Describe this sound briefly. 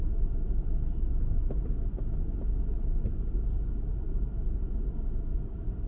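Car driving along.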